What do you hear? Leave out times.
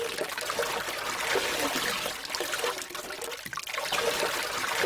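Water from a small aquarium powerhead spilling over stacked rocks and splashing into the tank water, a steady trickling splash.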